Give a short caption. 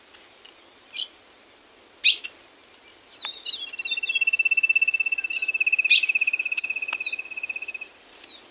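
Birds calling.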